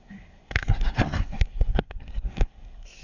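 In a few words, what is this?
fishing reel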